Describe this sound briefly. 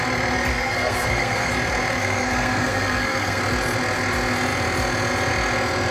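KitchenAid tilt-head stand mixer running at a steady speed, its flat beater churning thick batter in the stainless steel bowl: an even motor whir that holds without change.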